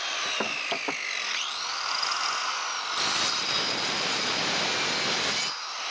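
Handheld electric circular saw winding down, then switched on again, its whine rising, and cutting through wood for a couple of seconds before easing off and spinning up once more near the end. Three short knocks come early on as the saw is repositioned. It is cutting side-by-side kerfs into the end of a board to form a long tenon.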